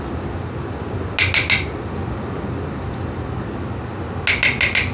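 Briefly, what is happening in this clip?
Plastic makeup palette cases being handled.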